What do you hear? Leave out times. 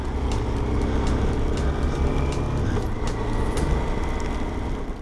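Suzuki V-Strom 650's V-twin engine running under way, buried in heavy wind rumble on the microphone, with scattered sharp ticks.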